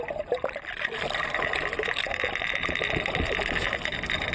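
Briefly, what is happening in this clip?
Water heard from below the surface of a swimming pool: a steady rush of water with gurgling that swells and fades irregularly.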